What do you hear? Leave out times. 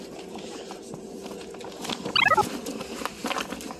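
Inside a Mugunghwa passenger train carriage.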